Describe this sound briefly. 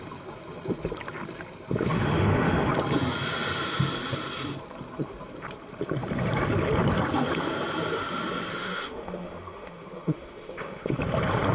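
Scuba diver breathing through a regulator underwater: each inhale hisses through the demand valve and each exhale comes out as a rush of bubbles.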